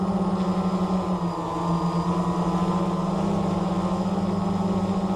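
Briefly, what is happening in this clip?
Blade 350 QX3 quadcopter's four brushless motors and propellers humming steadily in flight, heard from the GoPro camera mounted on the drone itself. The pitch wavers slightly as the motors adjust speed.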